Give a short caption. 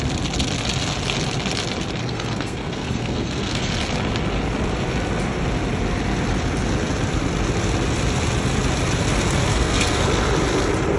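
Automatic car wash heard from inside the car's cabin: a steady, loud rush and rumble of the wash machinery and of water and foam pouring over the windshield and body.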